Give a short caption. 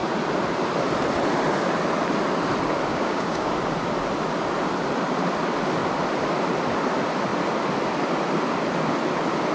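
River water rushing steadily, an even hiss with no pauses.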